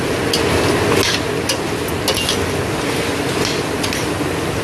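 Crayfish being stirred with a metal spoon in a steaming stainless-steel pan: irregular sharp clicks of spoon and shells against the pan over a steady hiss of the cooking.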